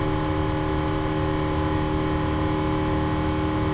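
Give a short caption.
Airbus A350-900's Rolls-Royce Trent XWB turbofan heard inside the cabin beside the wing: a steady rushing drone with several steady whining tones over it, unchanging in flight.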